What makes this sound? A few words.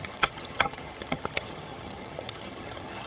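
hatchet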